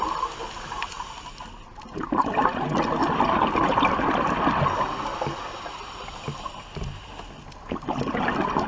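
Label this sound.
scuba bubbles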